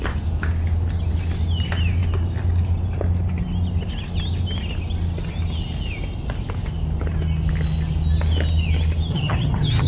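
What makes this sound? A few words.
birds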